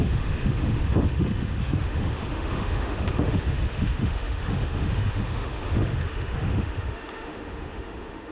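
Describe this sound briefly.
Wind buffeting the microphone of a chest-mounted GoPro on a moving bicycle.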